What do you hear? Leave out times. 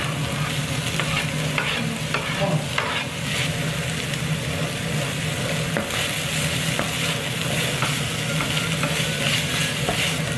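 Kimchi stir-frying in a nonstick frying pan: steady sizzling, with a wooden spatula scraping and tapping against the pan.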